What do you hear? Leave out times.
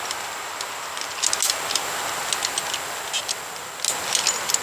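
Irregular sharp clicks and light taps, bunched at times and spread out at others, from a tree climber's gear and gloved hands working his climbing rope against the trunk.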